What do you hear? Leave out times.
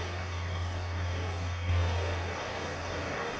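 A motor vehicle engine runs steadily with a low hum.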